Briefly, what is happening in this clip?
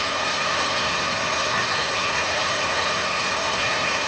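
Metal lathe drilling into a brass workpiece with a twist drill.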